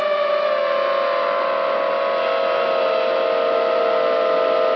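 Multirotor drone's electric motors and propellers whining, heard close from the drone's own onboard camera. The whine holds several close pitches that sag slowly lower as it flies.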